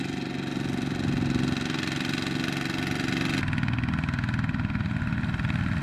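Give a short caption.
Kubota walking tractors' single-cylinder diesel engines running steadily while pulling loaded rice-sack trailers through soft, muddy paddy.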